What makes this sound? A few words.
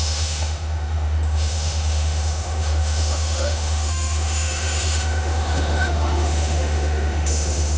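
freight train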